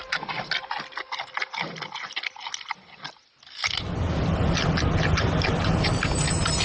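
Giant panda crunching a carrot: a run of sharp, irregular crunches that stops for a moment about three seconds in, then carries on over a low steady rumble.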